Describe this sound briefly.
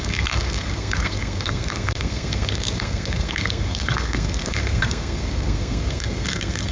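Silicone spoon stirring henna powder into a wet paste in a cut-glass bowl as hibiscus infusion is added: irregular soft squelches with short clicks of the spoon against the glass.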